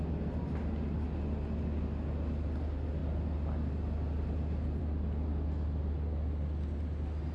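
Steady low drone of an idling train engine, with an even wash of platform noise above it.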